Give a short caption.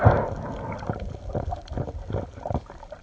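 Muffled underwater noise picked up by an action camera mounted on a speargun as the diver moves: irregular gurgling water sounds and knocks against the housing.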